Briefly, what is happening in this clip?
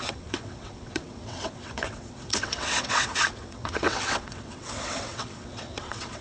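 Intermittent bursts of rustling and crinkling from something being handled, with scattered soft clicks and knocks in between.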